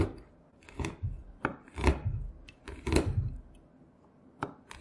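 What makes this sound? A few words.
knife chopping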